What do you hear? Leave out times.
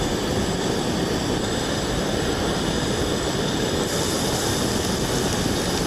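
Propane camp stove burner running with a steady low roar under a frying pan of mushrooms.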